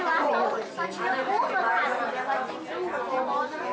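Several people chatting at once: indistinct overlapping conversation, loudest in the first two seconds.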